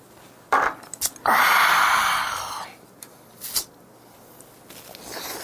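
A man's loud, breathy exhale, a little over a second long and fading, right after downing a shot of soju, with a brief knock just before it. Later comes a light click of chopsticks against a plate.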